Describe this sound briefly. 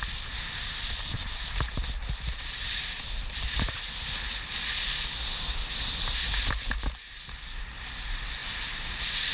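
Wind buffeting the camera microphone over the hiss of a downhill slide across snow.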